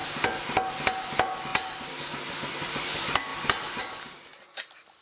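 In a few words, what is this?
blacksmith tools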